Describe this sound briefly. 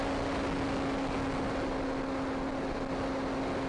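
Onboard sound of an RC foam model plane's motor and propeller: a loud, steady drone with a rushing noise of air over the microphone.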